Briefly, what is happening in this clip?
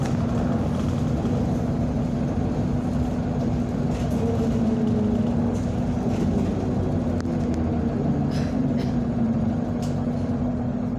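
Inside a ZiU-682V-012 trolleybus on the move. The traction motor's whine rises and falls in pitch as the trolleybus speeds up and slows down, over a steady hum and low road rumble, with occasional rattles and knocks.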